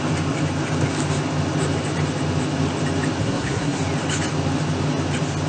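Medium-nib fountain pen writing cursive on paper, a faint light scratching of the nib with each stroke. It runs smooth, with some feedback and a little bit of a squeak.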